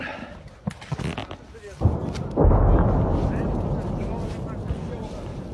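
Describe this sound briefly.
Gunfire in woods.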